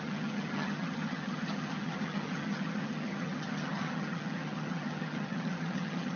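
A horse cantering on arena sand, its hoofbeats faint under a steady low hum that runs throughout.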